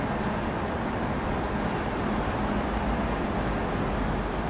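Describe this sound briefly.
Steady road traffic noise, an even low hum and hiss.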